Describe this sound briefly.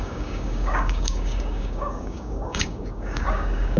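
A wire bundle and a roll of tape handled at close range as the wires are wrapped, giving small rustles and clicks over a steady low hum.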